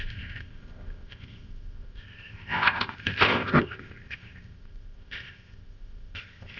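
Night insects trilling steadily on one high note, with scattered short scrapes and knocks from men working in the mud, loudest in a cluster about two and a half to three and a half seconds in.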